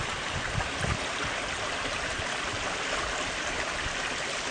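Small woodland stream flowing, a steady even rush and gurgle of running water.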